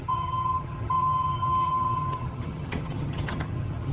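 ThyssenKrupp elevator car's alarm sounding from the alarm button: a steady high beep-like tone, once briefly and then again for about a second and a half. A few clicks follow, over the low steady hum of the cab fan.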